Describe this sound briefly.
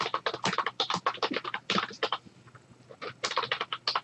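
Typing on a computer keyboard.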